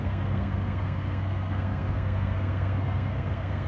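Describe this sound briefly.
A steady low mechanical hum over a background of noise, holding even throughout.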